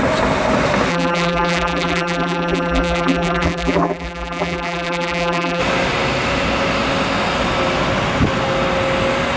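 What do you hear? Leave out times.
Heavy diesel construction machinery running steadily on a building site, with a few short knocks.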